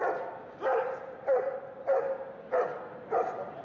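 Trained K9 attack dog barking in a steady, regular series, about one and a half loud barks a second.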